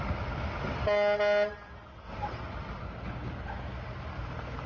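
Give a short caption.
Heavy diesel trucks pulling out and driving past with engines running.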